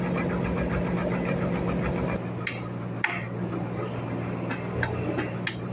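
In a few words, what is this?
band sawmill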